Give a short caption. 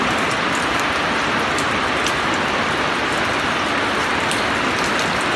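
Steady rain drumming on a fabric roof overhead, an even hiss with a few faint ticks scattered through it.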